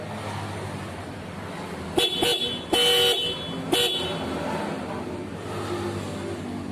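Motorcycle snail horns, wired through a relay, sounding in four toots: two quick ones, one longer blast of about half a second, then one more quick one.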